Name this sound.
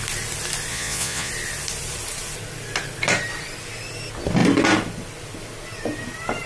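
cat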